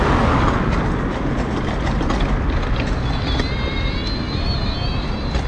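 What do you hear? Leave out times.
Mobility scooter running along a pavement.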